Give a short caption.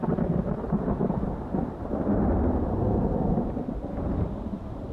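Thunder from an approaching thunderstorm.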